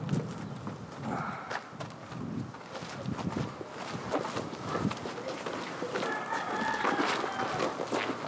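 Chickens clucking with a rooster crowing, over footsteps on a dirt road. There are pitched calls about a second in and again near the end.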